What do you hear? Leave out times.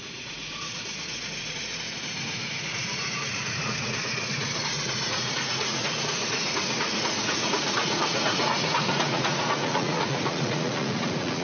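Steam locomotive hauling a passenger train, approaching and passing at speed.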